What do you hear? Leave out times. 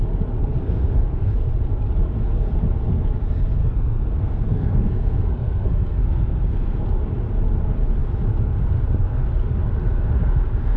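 Steady wind rumble over the microphone and tyre noise while cycling on an asphalt road.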